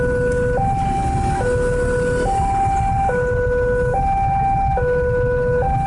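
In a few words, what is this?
level crossing alarm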